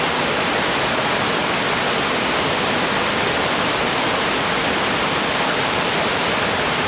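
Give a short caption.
Waterfall in full flood, a steady, dense rush of floodwater pouring over rocks.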